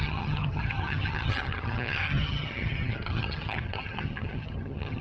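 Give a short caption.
Handling sounds from fishing out of a kayak: scattered clicks and knocks from the rod, reel and gear against the hull, with a few louder scuffing bursts, over a faint steady outdoor background.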